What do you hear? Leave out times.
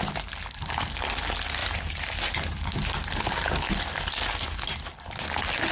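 Hands kneading and squeezing sticky slime mixed with foam beads and sprinkles: a dense, irregular run of small sticky pops and squishes.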